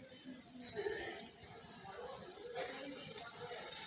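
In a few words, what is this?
insect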